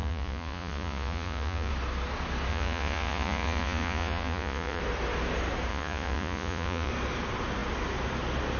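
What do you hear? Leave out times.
City road traffic.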